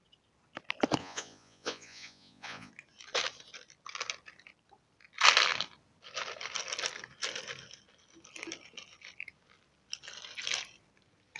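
Cats crunching dry kibble: irregular crisp chewing, with a louder burst about five seconds in.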